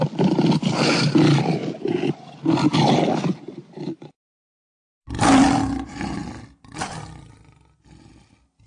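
Lion roaring: a long, rough roar, a second's pause, then a second roar that trails off into a series of short, fainter grunts.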